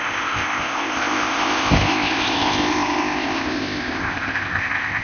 Sound effects > Vehicles
car sunny 12
car, engine, vehicle